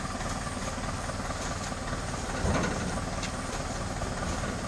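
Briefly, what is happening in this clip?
Tractor engine idling steadily while oil palm fruit bunches are thrown up into its trailer, landing with a few thuds.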